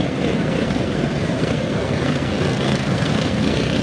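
Several racing go-karts' small engines buzzing together in a steady drone as the pack circles a dirt track.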